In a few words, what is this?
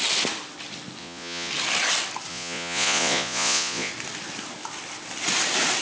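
tissue paper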